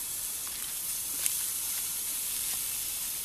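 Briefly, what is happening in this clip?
Vegetables (enoki mushrooms, cabbage and onion) sizzling steadily in a hot cast-iron skillet.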